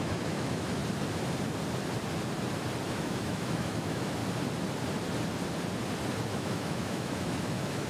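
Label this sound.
stream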